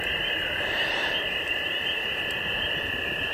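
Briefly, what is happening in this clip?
A chorus of frogs calling: a steady, high trilling that goes on without a break.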